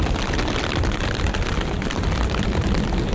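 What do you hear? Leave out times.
Steady rain on a city street, full of fine dripping ticks over a low rumble.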